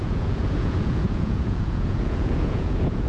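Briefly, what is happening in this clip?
Steady wind noise on the microphone over the rush of the open sea and the boat's churning wake.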